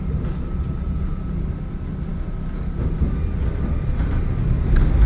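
Tram running along a city street, heard from inside the car: a steady low rumble from the wheels on the rails and the motor, with a faint steady whine. It grows louder near the end.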